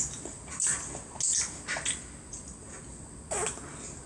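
Crisp bites and chewing of a large raw apple: about four short crunches in the first two seconds, then quieter chewing.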